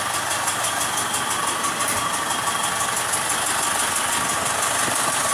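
Diesel pickup engine with a Bosch VE rotary injection pump idling steadily, with a rapid, even clatter.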